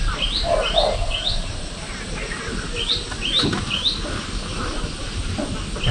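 A bird calling faintly in quick series of short rising chirps, about three a second, stopping for a couple of seconds midway and then starting again.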